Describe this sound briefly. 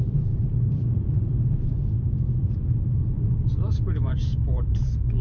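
Steady low drone inside the cabin of a moving 2020 Mercedes-AMG CLA 45: its 2.0-litre turbocharged inline-four and road noise.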